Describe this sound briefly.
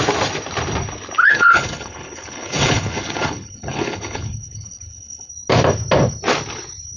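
Machete chopping bamboo in sharp strikes.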